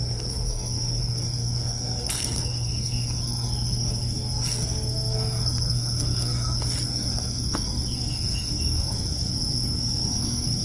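Steady, high-pitched chorus of insects trilling, with a few faint clicks scattered through it.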